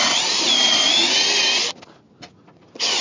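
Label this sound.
drill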